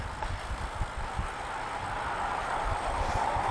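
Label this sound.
bicycle riding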